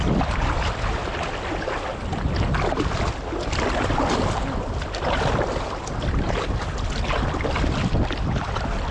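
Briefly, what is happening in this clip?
Wind buffeting a bow-mounted action camera's microphone over choppy sea, with water splashing and slapping irregularly against a sea kayak's hull.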